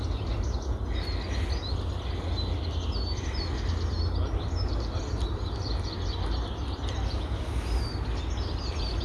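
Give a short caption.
Wind rumbling on the microphone, with small birds chirping faintly in the background.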